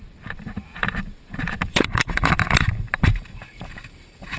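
Galloping polo pony heard through the rider's mounted camera: rapid thuds and rattling knocks from hooves, tack and the camera mount, rising to a dense, loud flurry of hard knocks about two to three seconds in.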